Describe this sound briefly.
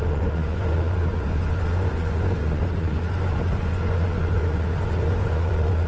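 1926 Ford Model T roadster driving at a steady speed on a gravel road: its four-cylinder engine running evenly under way, mixed with road and wind noise.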